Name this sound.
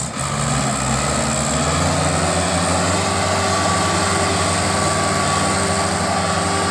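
backhoe loader engine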